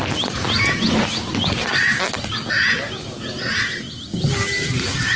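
Small birds chirping in quick repeated high notes, with a few sharp clicks and knocks scattered through.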